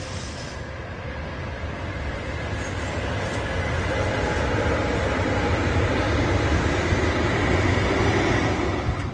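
A train running past, its steady rumble and rail noise building over several seconds, then dropping away suddenly near the end.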